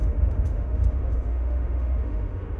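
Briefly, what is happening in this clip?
Mercedes-Benz W124 220CE coupe's 2.2-litre four-cylinder petrol engine and road noise while driving: a steady low rumble with the engine note rising and falling gently.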